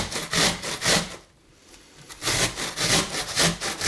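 Onion being grated on the coarse holes of a stainless steel box grater: rasping strokes about three a second, with a pause of about a second partway through.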